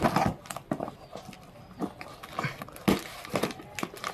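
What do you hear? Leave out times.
Cardboard parcel being opened by hand: packing tape slit and torn and the box flaps pulled open, with crinkling and scraping of cardboard and tape. There are a few sharp clicks.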